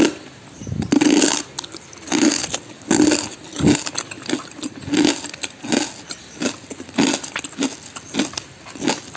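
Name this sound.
chewing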